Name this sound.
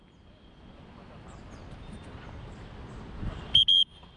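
parrot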